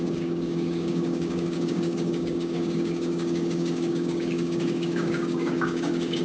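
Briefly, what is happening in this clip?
Steady machine hum with a few low tones, as of an air conditioner or other appliance running, under faint rattling of a spice shaker being shaken over fish fillets.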